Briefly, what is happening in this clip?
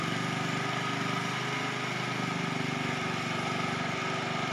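Small engine of a BRRI hydrotiller running steadily under load as it churns through puddled paddy mud, with a steady high whine over the engine note.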